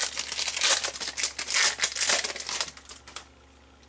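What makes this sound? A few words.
card pack wrapper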